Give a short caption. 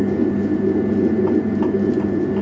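Metal lathe running at a steady speed: a constant motor and spindle hum with a few steady higher tones. The spindle turns off-centre round stock in the three-jaw chuck while a roller bump tool presses it into alignment.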